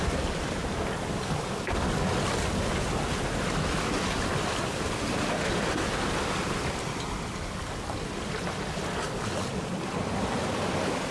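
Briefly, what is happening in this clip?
Water hissing past the hull of a sailboat under way, with wind buffeting the microphone.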